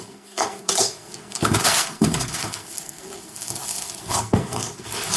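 Cardboard box flaps being pulled open and handled: irregular scraping and rustling of cardboard with a few sharp knocks.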